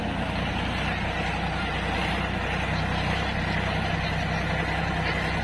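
Sonalika tractor's diesel engine running steadily under load as it pulls a trailer heaped with mud through soft ground.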